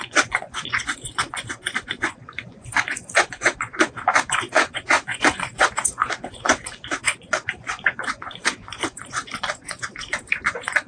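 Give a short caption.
Close-miked chewing of a mouthful of food with the lips closed.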